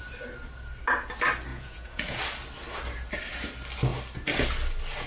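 Two sharp knocks of a plastic container against a mixing bowl as the last desiccated coconut is shaken in, then the soft rustle of hands rubbing a crumbly semolina-and-coconut dough in the bowl, with one more light knock partway through.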